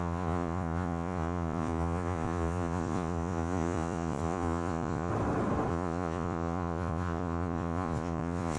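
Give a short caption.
Twin Pratt & Whitney PT6A turboprops of a Beech B200 Super King Air running at taxi power.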